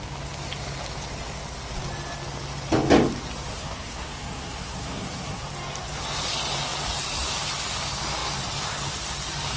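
Chilli spice paste frying in oil in a pan, a steady sizzle over a low hum, with a single knock about three seconds in. The sizzle grows louder a little past halfway, once the powdered spices are in the pan.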